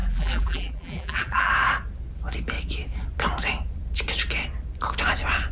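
A man whispering, in short phrases.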